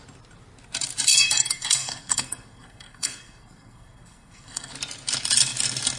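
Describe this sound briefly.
Intermittent metallic clinks and chain rattles as a Honda CBX six-cylinder crankshaft, with its primary and cam chains, is handled and seated in the aluminium engine case. The sound comes in several short clattering bursts with pauses between.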